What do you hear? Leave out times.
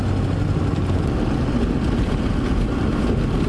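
Car driving on a snow-covered road, heard from inside the cabin as a steady low rumble of engine and tyres.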